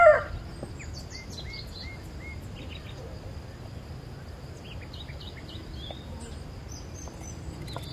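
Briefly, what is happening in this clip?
Farmyard poultry calling.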